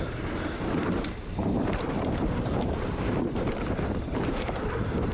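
Wind rushing over the microphone with the rumble and rattle of a mountain bike riding fast over a rough, muddy trail, with many small knocks from the bumps.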